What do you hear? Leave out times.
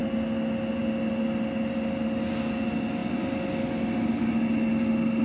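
40-horsepower DC motor running with no load on its shaft, its shunt field fed 300 volts and its armature energised. It makes a steady motor hum with two held tones.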